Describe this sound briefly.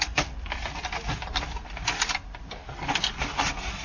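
Irregular light clicking and rustling of things being handled, over a steady low rumble.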